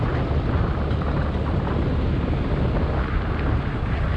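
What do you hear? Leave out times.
Motor scooter being ridden at speed: steady engine and road noise mixed with heavy wind rumble on the microphone.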